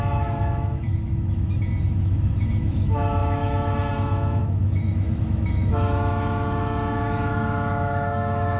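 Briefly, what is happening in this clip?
Diesel freight locomotive sounding its multi-tone air horn in the long, long, short, long pattern of a level-crossing warning as it approaches. Under the horn, the engine and train rumble grows steadily louder as it nears.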